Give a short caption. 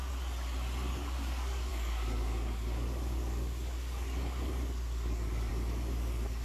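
Heavy diesel engine of earthmoving machinery running steadily under load, a loud, deep, unbroken drone.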